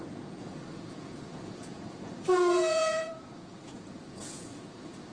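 A train's two-tone horn sounds once, a short low note jumping to a longer higher note, heard from inside the cab over the steady rumble of the train running on the rails.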